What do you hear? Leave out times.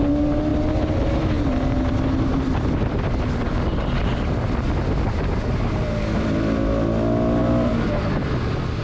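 Motorcycle engine under way, its pitch climbing through each gear and dropping back at the shifts, with wind rushing over the microphone.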